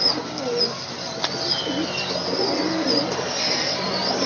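A flock of domestic high-flyer pigeons cooing, many overlapping, wavering coos at once, with a few sharp clicks of beaks pecking grain on concrete and some thin high chirps.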